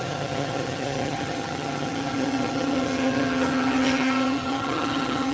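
Hydraulic system of a 795-ton compression molding press running under load as the press builds pressure toward full tonnage: a steady machine whine with several held tones, and a hum that grows louder about two seconds in.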